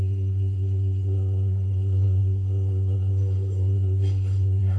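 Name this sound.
rooster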